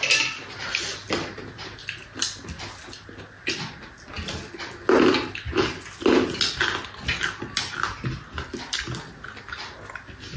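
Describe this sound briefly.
Close-miked eating sounds: a person chewing and smacking their lips over a mouthful of rice and fried pork.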